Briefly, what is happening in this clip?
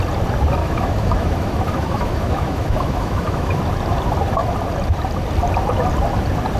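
Stream current flowing over boulders, heard through a submerged camera: a steady, dull burbling rush with scattered low knocks.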